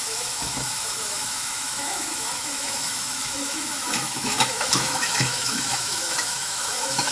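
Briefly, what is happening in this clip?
Kitchen faucet running steadily into a sink during hand dishwashing, with glasses, a mug and plastic containers knocking and clinking against each other and the sink about half a dozen times.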